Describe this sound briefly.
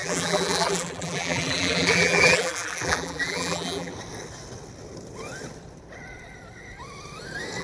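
Traxxas X-Maxx 8S electric RC monster truck driving on gravel and dirt in several loud passes, its brushless motor whining up and down in pitch as it speeds up and slows, with a noisy rush of tyres on gravel.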